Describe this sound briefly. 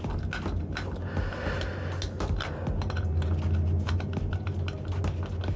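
Insulated screwdriver tightening the terminal screws of a 32 A commando plug: scattered small clicks and scrapes of the tip in the screw heads and the plastic housing. A low steady hum runs underneath.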